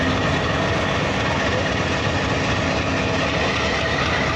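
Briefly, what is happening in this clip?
Bangladesh Railway broad-gauge diesel-electric locomotive 6508 idling, its engine running steadily with a constant hum.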